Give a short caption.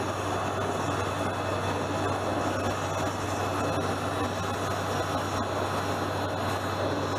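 Waterjet cutting machine running: a loud, steady jet hiss with a low, even hum underneath.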